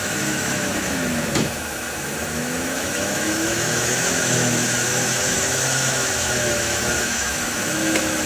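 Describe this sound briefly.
Small reed-switch-timed magnet pulse motor (Mini Window motor) running with a whir whose pitch slowly rises and falls as its speed changes while the reed switch is moved by hand to find the right timing position.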